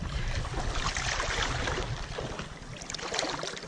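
Sea water splashing, with wind rumbling on the microphone.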